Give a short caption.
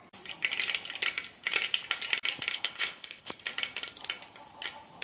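Mustard seeds crackling and popping in hot oil in a metal pot.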